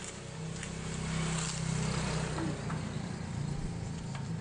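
A small motor running steadily with a low hum, growing louder about a second in. A spoon clicks against a plate a couple of times.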